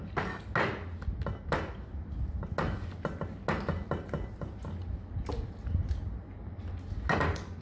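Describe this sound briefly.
A plate and phone being handled.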